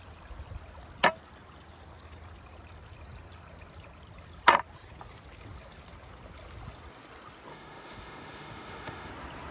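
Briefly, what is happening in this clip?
Shallow forest stream trickling steadily over stones, broken by about five sharp, short knocks of hard objects being set down.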